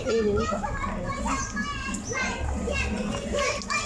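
Several children's voices in the background, talking and calling over one another, none close to the microphone.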